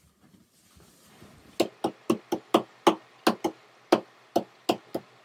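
About a dozen sharp knocks in quick, slightly uneven succession, roughly three a second, beginning about one and a half seconds in after some faint rustling.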